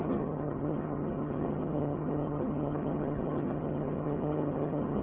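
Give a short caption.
Loud, continuous rumbling noise of a huge blast and fire recorded on phone microphones, with wind buffeting the mic.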